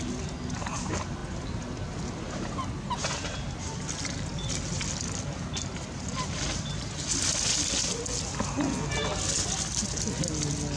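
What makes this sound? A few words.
outdoor ambience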